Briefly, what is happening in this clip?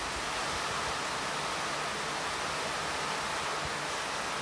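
Heavy tropical downpour.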